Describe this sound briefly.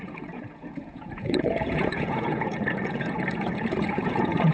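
Underwater noise of a scuba dive picked up through the camera's housing.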